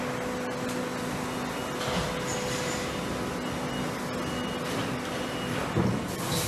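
Concrete paving-block production line running: a steady machinery din with a faint motor hum, and a single knock about five and a half seconds in as the hum stops.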